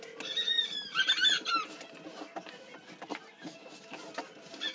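Hands mixing crumbly ground-peanut filling in a plastic basin, a soft scratchy rustle. Two short bursts of high, falling squeaks stand out, the first and louder soon after the start and the second near the end.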